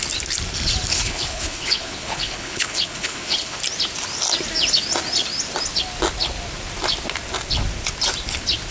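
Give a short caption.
A person chewing and crunching big mouthfuls of shrimp laab with fresh leafy vegetables, close to the microphone.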